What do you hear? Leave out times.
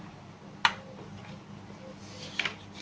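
Scattered light clicks and taps as cable connectors are handled and plugged in.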